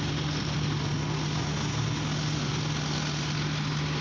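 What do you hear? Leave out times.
Steady low mechanical hum with a hiss over it.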